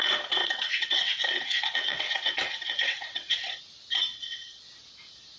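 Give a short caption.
Cumin seeds crackling and spluttering in hot oil in an iron kadhai.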